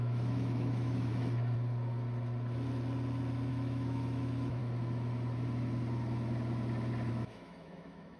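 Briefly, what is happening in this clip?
Lathe motor running with a steady electric hum, driving spinning buffing wheels.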